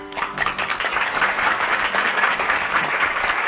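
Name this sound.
applause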